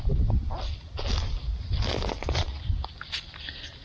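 Camera handling noise: rustling and rubbing against the microphone, with a quick cluster of sharp clicks about halfway through, as the camera is moved and set on its tripod. A low rumble from wind on the microphone runs underneath.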